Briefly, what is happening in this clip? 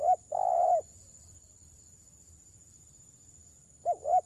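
Spotted dove cooing.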